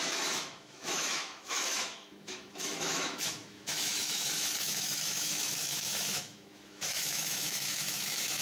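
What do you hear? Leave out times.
Stick-welding arc on steel bar, a steady crackling hiss.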